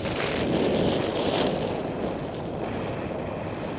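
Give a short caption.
Wind rushing over the microphone of a paraglider pilot's camera in flight.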